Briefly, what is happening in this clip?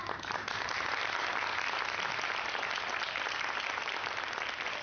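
Audience applause: many people clapping in a dense, steady wash.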